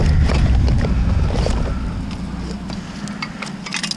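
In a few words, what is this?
garbage truck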